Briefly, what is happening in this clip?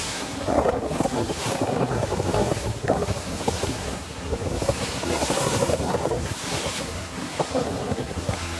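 Wind buffeting the microphone and water rushing and splashing past a small motorboat running at speed, with the steady drone of its outboard motor underneath. The noise swells and falls in gusts.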